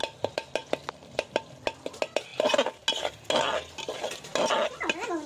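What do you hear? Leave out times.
A spoon stirring and scraping thick frying masala in an aluminium pressure-cooker pot, with the masala sizzling. Sharp clicks of the spoon against the pot come first.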